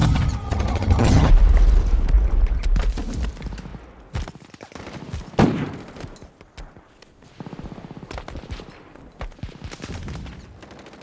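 Gunfire: rapid volleys of shots, with a heavy low rumble under them from about one to three and a half seconds in and one loud single shot about five and a half seconds in.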